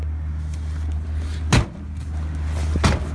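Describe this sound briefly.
Two sharp knocks inside the cabin of a Chevrolet Suburban.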